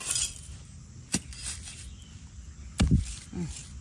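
Two sharp knocks: a light one about one and a half seconds in, then a much louder one with a dull thud about three seconds in.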